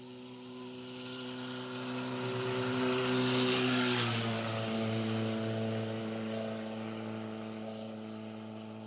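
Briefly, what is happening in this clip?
Rally car approaching at full speed on a gravel road, its engine note held steady.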